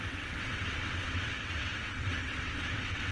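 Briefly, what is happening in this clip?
Wind rushing over the microphone of a motorcycle-mounted camera at high highway speed, with the sport bike's engine running steadily underneath.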